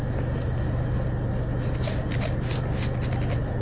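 Steady low hum inside a parked car's cabin, with a few faint ticks about two seconds in.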